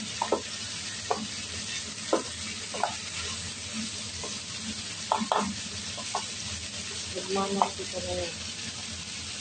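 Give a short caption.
Beef cubes and sliced onions sizzling steadily in a nonstick frying pan as they brown, with scattered sharp clicks and scrapes of a utensil against the pan as they are stirred.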